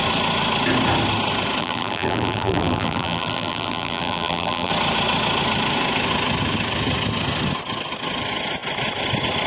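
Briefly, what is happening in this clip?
Tractor engine running steadily at idle, driving the hydraulics of the SM 6000 timber crane as the trailer's support leg goes down and the boom unfolds.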